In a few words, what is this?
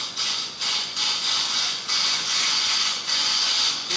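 electric pick gun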